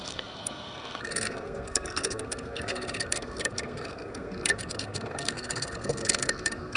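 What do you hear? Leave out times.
Scattered light clicks and taps of small hardware being handled and fitted at a stainless steel sea chest.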